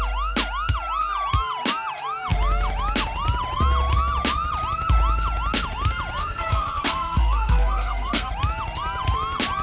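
Hip hop beat intro with a police-style siren sample: a slow wail rising and falling over a faster yelping warble, on top of steady drum hits, with deep bass coming in about two and a half seconds in.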